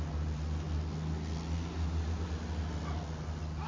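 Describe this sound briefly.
Diesel engines of a column of eight-wheeled Rosomak armoured vehicles driving past, a steady low drone.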